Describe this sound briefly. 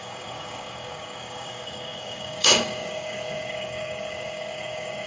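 Showmark UniSpooler wire respooler running quietly while winding very fine 50-gauge wire: a faint, steady hum with thin steady tones.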